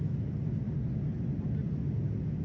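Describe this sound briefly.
Steady cabin noise of an airliner in flight: a loud, low, even rumble of engines and airflow, with occasional short clicks scattered through it.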